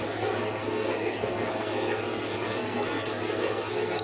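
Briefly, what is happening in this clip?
Rikon 25-210H jointer-planer running with no board in the cut, its motor and helical cutterhead spinning with a steady hum.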